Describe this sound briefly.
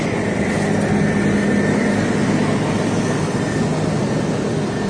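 A steady, engine-like machine hum, with a few light clicks along the way.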